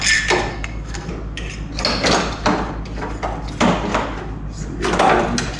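Wiring harness being handled and routed: irregular rustling of plastic loom and a string of sharp clicks and snaps from the connectors, over a steady low hum.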